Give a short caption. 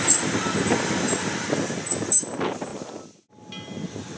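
Vintage train running on the rails: wheels clattering and knocking over the track, with a faint high squeal at times.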